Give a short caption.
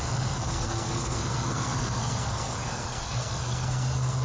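Open-air rural ambience.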